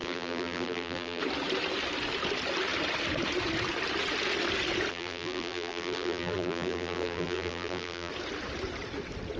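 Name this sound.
stream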